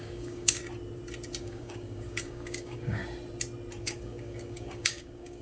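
Light, scattered clicks and taps, about five over several seconds, as a small M-LOK QD sling swivel adapter is handled and seated against an AR-15's M-LOK handguard. A faint steady hum runs underneath.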